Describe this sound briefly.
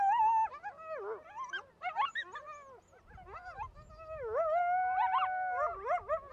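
Coyotes howling and yipping, with several wavering, overlapping calls sliding up and down in pitch.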